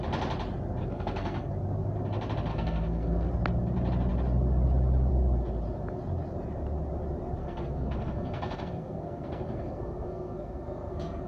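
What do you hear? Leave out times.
Double-decker bus in motion heard from inside: a low engine drone with light rattles and knocks from the body.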